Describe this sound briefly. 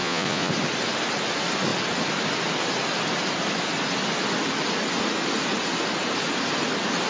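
Muddy flash-flood water rushing fast down a city street: a loud, steady rush of water.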